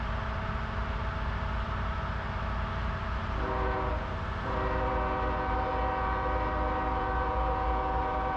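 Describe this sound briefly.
CSX diesel locomotive's multi-chime air horn sounding a chord in several blasts.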